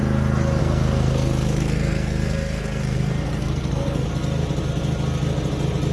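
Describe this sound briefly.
Cub Cadet RZT-50 zero-turn riding mower's engine running steadily as the mower drives about.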